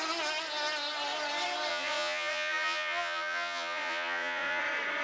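Engine of a small single-seat racing powerboat running at speed, a steady high-revving whine that wavers slightly in pitch.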